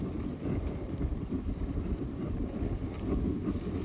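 Mountain bike riding along a dirt trail strewn with dry leaves: steady rumble of the tyres rolling over the ground, with wind buffeting the microphone and a few small clicks.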